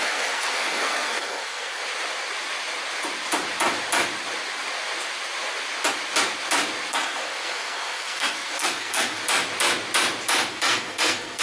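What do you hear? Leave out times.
Hammer nailing wooden wall cladding boards.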